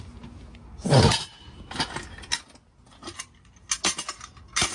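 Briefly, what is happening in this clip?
Steel tools and a truck wheel's steel retaining ring clanking and scraping as the ring is pried off the rim with a manual tire-changer bar. The knocks and clinks come irregularly, with a few louder bangs.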